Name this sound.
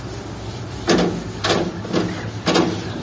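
knocks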